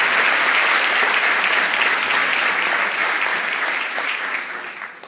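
A large audience applauding, the clapping dying away over the last second.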